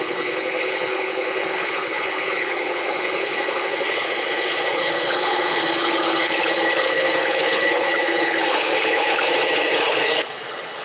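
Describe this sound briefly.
Electric drive motor and propeller of an Aquacraft Rescue 17 radio-controlled fire boat whining steadily over the sound of water, growing louder as the boat approaches, with splashing near the loudest point.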